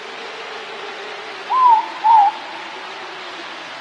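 An owl hooting twice in quick succession, two short notes about half a second apart, each rising then wavering down in pitch. Behind it is a steady hiss of night-forest ambience.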